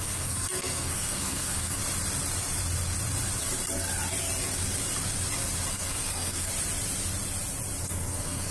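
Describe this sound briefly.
Thin chickpea-flour sev strands deep-frying in medium-hot oil in a kadhai: a steady sizzle.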